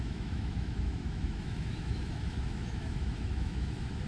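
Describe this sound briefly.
Steady rumble of city road traffic on a wide avenue.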